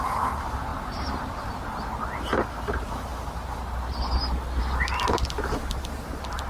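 Hand-operated gear-oil bottle pump squeaking faintly with two slow strokes, each squeak rising in pitch, with a few light clicks after the second, as gear lube is pumped up into the outboard's lower gearcase.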